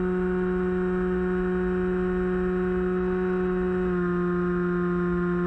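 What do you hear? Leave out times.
Finwing Penguin RC plane's electric motor and propeller, heard from the onboard camera, running at a steady pitched hum.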